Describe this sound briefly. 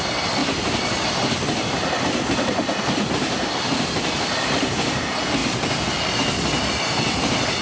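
Long freight train of container and tank wagons passing at speed, its wheels clattering over the rail joints in a dense, rapid clickety-clack.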